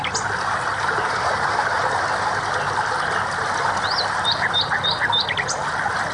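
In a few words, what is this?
birds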